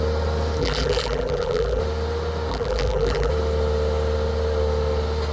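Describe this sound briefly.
John Deere 160LC hydraulic excavator's diesel engine running steadily under working load, with a constant whine over the low rumble, as the bucket digs at a tree stump.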